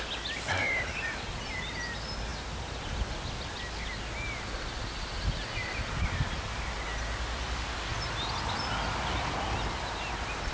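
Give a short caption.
Outdoor garden ambience: a steady low background noise with scattered short bird chirps, and a few brief clicks from the camera being handled or footsteps.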